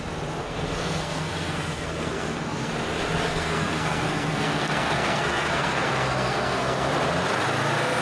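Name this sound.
ute engine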